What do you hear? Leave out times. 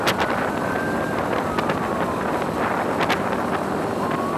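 Motorcycle engines running and wind buffeting the microphone while riding in a group.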